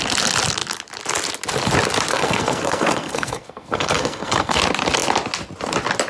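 Plastic ingredient packets and a paper bag crinkling and rustling as they are handled and closed back up, in irregular bursts with a brief lull a little past halfway.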